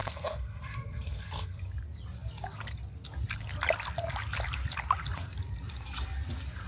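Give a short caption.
Rice powder being worked with water in a bowl.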